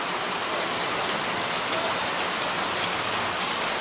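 Heavy rain falling hard and steadily, a constant hiss of rain on surfaces with faint scattered ticks of drops.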